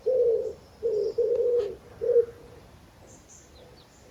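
Common wood pigeon cooing: a run of low coos, the last one short, that stops about two and a half seconds in. Faint small-bird chirps can be heard above it.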